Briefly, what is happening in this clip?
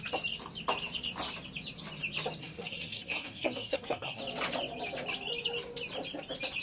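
Chickens clucking and chicks peeping, with many short clicks and rustles throughout.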